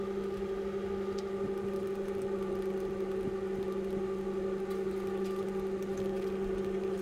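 Steady electrical hum with a few faint clicks.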